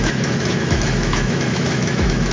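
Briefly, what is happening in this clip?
Yamaha RD350's two-stroke parallel-twin engine idling at a fairly steady pitch, firing on both cylinders on a newly fitted CDI ignition with carburettors not yet tuned.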